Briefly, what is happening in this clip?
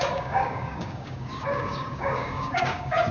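A string of short, high-pitched animal yips and whines, several in a row with short pauses between.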